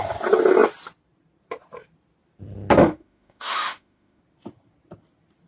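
Cordless drill running in two short bursts, boring into a white PVC end cap, with a loud knock about three seconds in and light clicks of plastic parts handled on the workbench.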